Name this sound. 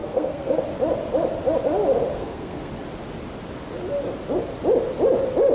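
owl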